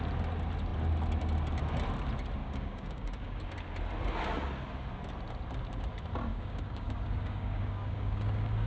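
Engine and road noise inside a moving car: a steady low rumble with a passing swell of noise about halfway through.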